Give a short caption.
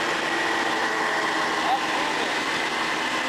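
Fan-cooled two-stroke engine of a 1983 Yamaha SRV 540 snowmobile running at speed under way, its pitch creeping slowly upward.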